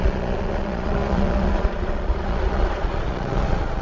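Bajaj Dominar 400's single-cylinder engine running at cruising speed in traffic, a steady hum whose note shifts a little past halfway, with wind rumbling on the microphone while riding past a truck.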